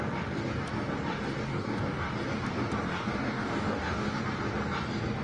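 Small trackless mall ride train running, a steady low rumble from its drive and wheels rolling over the floor, with faint ticks about once a second.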